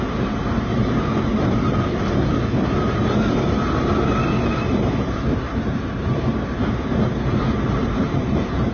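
Typhoon wind and rain buffeting a high-rise window: a loud, steady roar with a thin whistle that wavers up and down in pitch.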